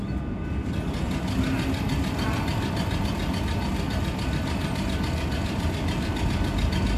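Stationary electric suburban trains idling at a station, their onboard machinery giving a steady mechanical hum with faint steady tones.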